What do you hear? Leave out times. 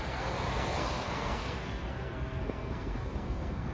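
Car driving along a paved road, heard from inside the cabin: a steady engine and tyre rumble.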